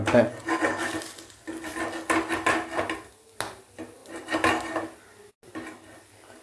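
Whole spices, including cinnamon sticks, cloves and cardamom, dropped by hand into an aluminium frying pan, clattering against the metal in a few bursts.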